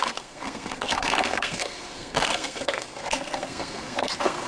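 Small folded paper catalog and plastic packaging being handled, with irregular crinkling and clicking and a sharper crackle about two and a half seconds in.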